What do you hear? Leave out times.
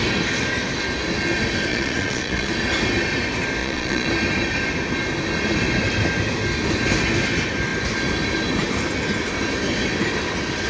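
Tank cars of a CN freight train rolling past close by: a steady rumble of steel wheels on the rails, with a faint steady high whine over it.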